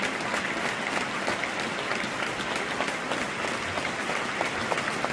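Football stadium crowd applauding steadily, thousands of hands clapping at once in a minute's applause.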